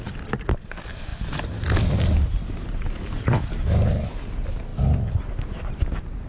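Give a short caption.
Nylon tent fabric rustling and a handheld camera being knocked about as the tent flap is pushed open, with irregular clicks and several low rumbling swells of handling noise.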